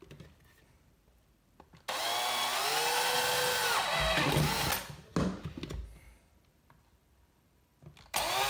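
Electric drill boring corner holes in plastic, in two runs of about three seconds with a quiet pause between. The motor's pitch rises as it spins up and falls as it slows. A sharp knock comes just after the first run.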